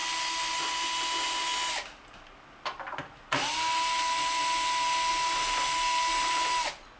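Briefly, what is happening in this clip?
Cordless drill with a quarter-inch nut driver bit backing out the screws that hold a refrigerator freezer basket's slide rails.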